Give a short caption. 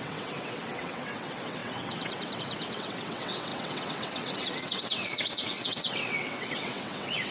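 Marsh birdsong.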